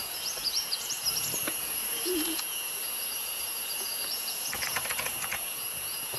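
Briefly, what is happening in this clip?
Forest ambience: a steady high-pitched insect drone, with scattered short bird chirps and a few clicks.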